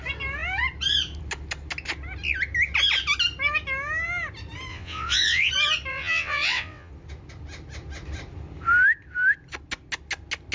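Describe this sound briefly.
Indian ringneck parakeets calling: harsh squawks, rapid trains of sharp chirps and short rising whistles that come back several times.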